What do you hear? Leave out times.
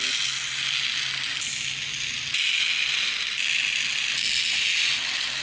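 Tiny glass seed beads pouring and rattling out of small plastic bags into a clear plastic compartment bead box, with the bags crinkling. It is a continuous hissy rattle that jumps abruptly in loudness several times.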